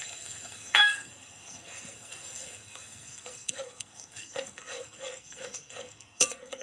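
Spatula stirring and scraping wet spiced masala in a karahi, a string of soft scrapes. A brief, loud, ringing sound comes about half a second in, and there is a sharp knock near the end.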